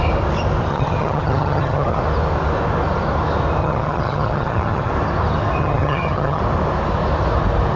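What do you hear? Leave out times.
Steady low rumble of outdoor street ambience.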